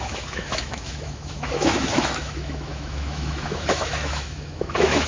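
An elephant's feet squelching and splashing through wet mud as it walks, with louder, splashier steps about one and a half seconds in and again near the end, over a steady low rumble.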